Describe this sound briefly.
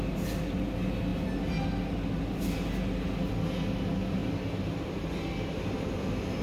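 Steady mechanical hum and rumble heard from inside an enclosed Ferris wheel capsule as the wheel turns.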